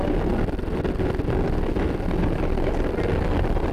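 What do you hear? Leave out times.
New York City Subway 4 train running at speed through a tunnel: a loud, steady running noise of the train, with no pauses.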